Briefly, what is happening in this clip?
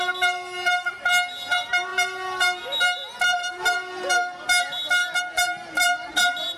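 Handheld plastic horns tooting over and over in short blasts on one pitch, many in a row, with a lower horn note held briefly now and then.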